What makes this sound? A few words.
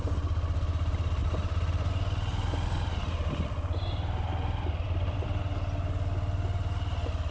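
motorcycle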